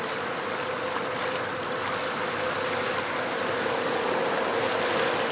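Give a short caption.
Outboard engine of a rigid inflatable boat running on open water: a steady hum over wash and wind.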